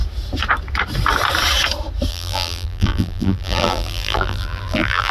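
A sheet of paper being folded over and handled by hand: faint scattered rustles, small scrapes and light taps.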